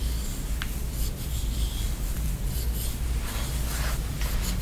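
Soft, irregular rubbing and brushing of hands moving over a patient's body and clothing during hands-on soft-tissue work, over a low steady hum.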